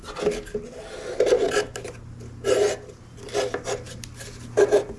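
Polypropylene plastic strips scraping and rubbing as they are slid into place in a jig, in about six separate strokes, over a faint low steady hum.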